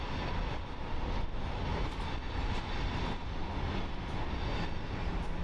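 Loud, steady rumble of wind buffeting the microphone while walking, with faint footsteps on a gritty concrete floor.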